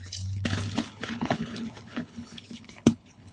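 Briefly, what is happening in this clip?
Hands crushing and crumbling reformed gym chalk and loose chalk powder: dry, crisp crunching and crackling. It comes in repeated handfuls with short quieter pauses between.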